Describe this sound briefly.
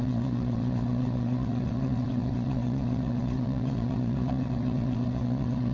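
A steady low electrical hum, unchanging in pitch and level.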